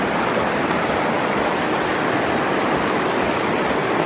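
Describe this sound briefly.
Fast, shallow mountain river rushing over rocks and boulders: a steady, even wash of flowing water.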